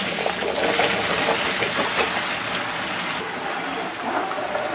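Small-cut raw plantain pieces dropped into a large vat of hot oil, sizzling and bubbling hard as they deep-fry. The sizzle eases a little over the last second or two.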